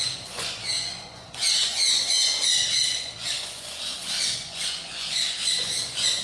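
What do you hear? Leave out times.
Stick (arc) welding on a steel frame.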